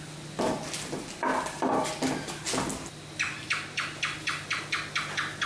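Kitchen clatter: several sharp clinks of dishes or pans that ring briefly, then a quick, even run of about ten light ticks, roughly four a second.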